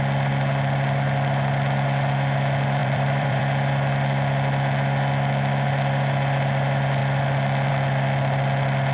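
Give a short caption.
Suzuki inline-four motorcycle engine running at a steady cruising speed, holding one even pitch throughout, over a constant rush of wind and road noise.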